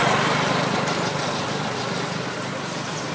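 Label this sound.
vehicle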